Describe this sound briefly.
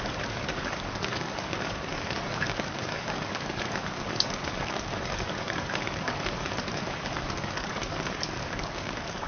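Rain falling.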